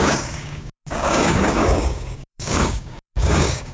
Sound effects > Objects / House appliances
Pencil stroke pass
Pencil scribbles/draws/writes/strokes and passes by the microphone.